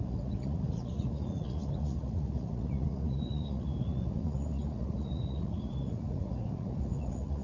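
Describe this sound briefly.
Outdoor ambience: a steady low rumble with scattered faint, high bird chirps.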